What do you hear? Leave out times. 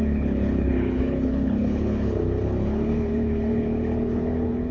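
Can-Am Outlander ATV engine running on a muddy trail, its pitch rising and falling with the throttle.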